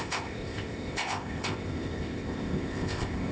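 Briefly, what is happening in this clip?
A steady low hum with a few short, sharp clicks and knocks.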